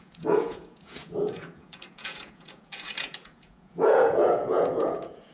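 A dog barking a few times, with a longer, louder run of barks about four seconds in. Small metallic clicks of screws being fitted by hand onto a hydraulic valve block sound underneath.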